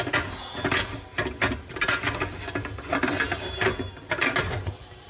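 Metal pressure canner lid being set on the pot and twisted by its handle to lock: a run of irregular metal clicks and clanks.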